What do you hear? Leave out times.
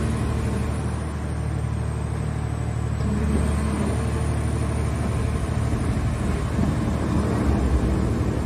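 Hydraulic power unit of a mobile car-shell baler running steadily with a low hum, while its hydraulic cylinders fold the press lids down over the scrap in the chamber.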